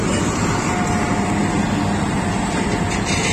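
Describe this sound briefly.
Old Mercedes-Benz truck's diesel engine running steadily under load while it hauls a string of heavy railway wagons, with a continuous rumble and a couple of brief clunks.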